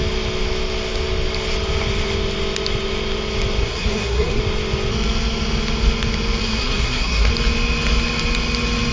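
Motorboat engine running at a steady speed, its pitch stepping up slightly about halfway through, with wind rumbling on the microphone.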